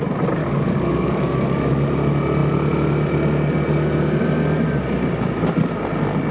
Riding home from work on Vespa